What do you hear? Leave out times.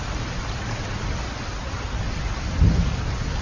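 Steady rain with low rolls of thunder.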